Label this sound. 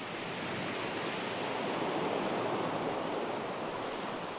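ocean surf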